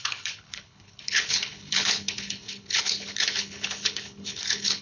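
Small hand-held hole punch clicking as it punches holes in a sheet of paper, with paper rustling between the clicks: a run of short, crisp clicks, several a second.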